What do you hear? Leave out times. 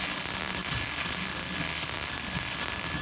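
Electric arc welding: a loud, steady crackle and sizzle from the welding arc as a continuous bead is laid, starting abruptly as the arc is struck.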